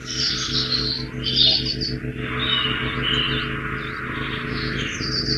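Songbirds singing faintly: a quick run of repeated high notes, then short rising-and-falling whistled notes, and another quick high trill near the end, over a low steady hum.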